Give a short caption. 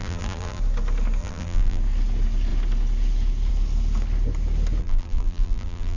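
Steady low rumble of a vehicle driving across a grass field, with wind buffeting the microphone and a few short knocks.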